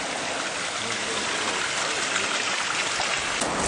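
A small forest creek running, with a steady rush of water. Near the end a low rumble and a few clicks come in.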